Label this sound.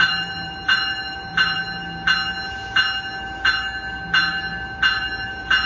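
train bell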